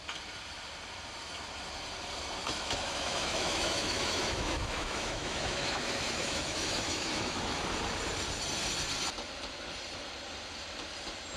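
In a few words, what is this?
diesel railcar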